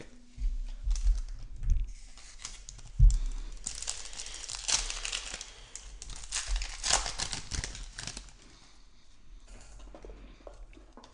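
Trading-card pack wrapper being torn open and crinkled, loudest in the middle, with a couple of low handling bumps before it.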